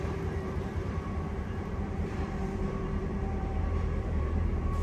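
Diesel locomotive engine idling: a loud, steady low hum with several steady tones above it. A short hiss near the end.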